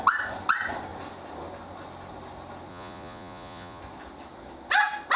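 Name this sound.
dog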